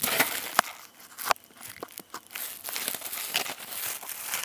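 Close rustling and scraping with several sharp clicks and knocks as someone scrambles up bare rock, the handheld phone rubbing and bumping as they climb.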